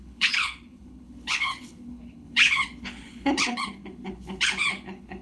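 Rubber squeaky dog toy squeezed in short, high squeaks, about six of them roughly a second apart.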